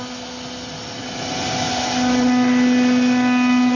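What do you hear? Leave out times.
CNC router spindle running at a steady whine while its bit cuts a raised-panel profile into a wooden board.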